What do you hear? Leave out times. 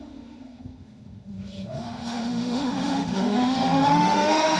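A pack of 1600 cc four-wheel-drive autocross prototype buggies racing through a dirt bend, several engines revving up and down together.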